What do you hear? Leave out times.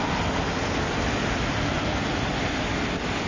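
Steady hiss of rain and of car tyres on a wet road, with engines running low underneath as traffic passes.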